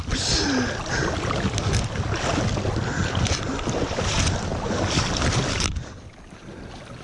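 Shallow stream water rushing and splashing around a landing net held in the current, with wind buffeting the microphone. The noise is loud and dense, then drops suddenly to a quieter flow about five and a half seconds in.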